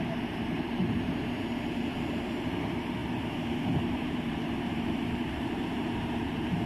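Schwing 42-M truck-mounted concrete pump running steadily under load, its engine holding one constant tone, with a slight surge about every three seconds.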